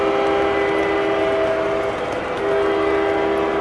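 Diesel air horn played by an MTH model SD90/43MAC locomotive's onboard sound system: one long chord-like blast that stops about two seconds in, then after a short break a second long blast, over the steady rumble of the model tank cars rolling along the track.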